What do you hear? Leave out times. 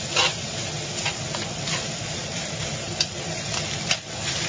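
Salmon fried rice sizzling in a stainless-steel frying pan as a metal spoon stirs it, with several sharp clicks of the spoon knocking against the pan.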